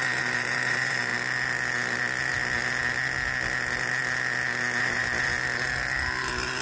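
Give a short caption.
A nitro RC monster truck's small glow-fuel engine idling steadily with a high-pitched whine.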